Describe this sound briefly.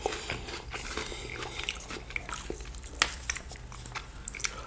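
Close-miked chewing of raw cabbage and spicy papaya salad with rice noodles.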